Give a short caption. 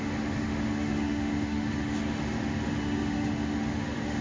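Jet airliner's engines at climb power heard inside the passenger cabin: a loud, steady drone with a constant low hum and fainter higher tones, unchanging throughout.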